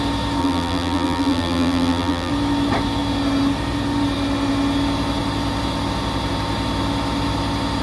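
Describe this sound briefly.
Grapple truck's engine running steadily, a continuous droning hum, while its grapple crane lifts a bridge timber.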